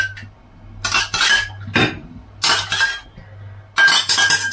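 Cutlery clinking against a plate and dishes while food is served: a string of sharp clinks with short ringing, coming faster near the end, over a faint steady low hum.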